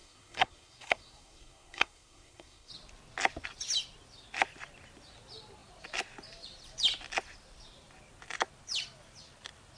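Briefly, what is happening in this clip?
Large kitchen knife chopping onion on a wooden cutting board.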